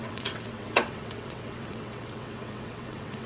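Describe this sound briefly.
Ears of corn on the cob frying in oil in a skillet.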